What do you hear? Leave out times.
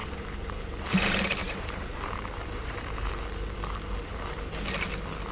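Industrial sewing machine with its table-mounted motor humming steadily while stitching a leather jacket.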